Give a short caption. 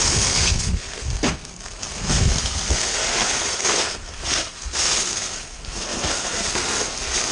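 Plastic bags rustling and crinkling as they are handled and rummaged through.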